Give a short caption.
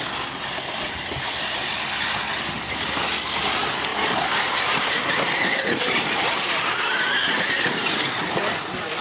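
Radio-controlled racing buggies running on the track, their motors whining and changing pitch as they speed up and slow down.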